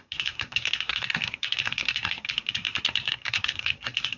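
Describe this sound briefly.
Typing on a Geonworks Frog TKL mechanical keyboard with stock Mamba long-pole switches on an FR4 half plate and GMK keycaps.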